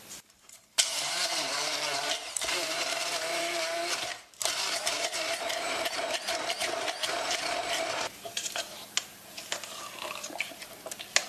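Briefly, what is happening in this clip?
Almonds clattering into a plastic beaker.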